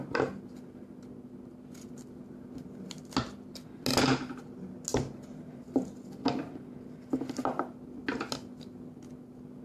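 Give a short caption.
Duct tape being worked by hand: irregular short rips and crackles of the tape and snips of scissors, about a dozen sudden bursts.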